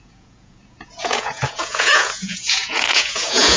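A hardcover picture book being handled and its page turned: paper rustling in several bursts, starting about half a second in, with a couple of soft thumps.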